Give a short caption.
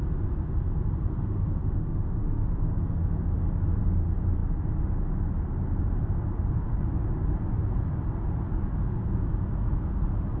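Steady low rumble of road and tyre noise inside the cabin of a Citroen C5 X plug-in hybrid cruising at highway speed.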